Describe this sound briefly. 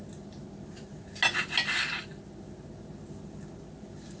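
Table knife and fork clinking and scraping on a ceramic plate while slicing fish.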